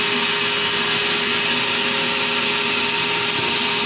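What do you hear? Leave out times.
Sawmill band saw running steadily and cutting through a log of fibrous terap wood: a constant machine whine with several steady tones over the rasp of the blade in the wood.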